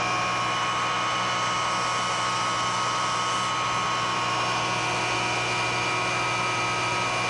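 Electric wood router running steadily at about 1,600 rpm as it drives an axial flux alternator under a resistor load: a steady, high motor whine made of several pitched tones over a low hum.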